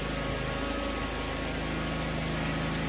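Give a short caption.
Cub Cadet RZT-50 zero-turn riding mower's engine running steadily as the mower drives out, running again after a replaced carburetor and crankshaft seal.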